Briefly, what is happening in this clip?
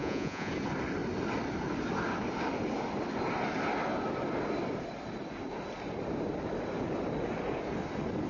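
BAe 146 jet airliner's four turbofan engines at takeoff power as it accelerates along the runway and lifts off: a steady, loud rush of jet noise with a faint high whine on top.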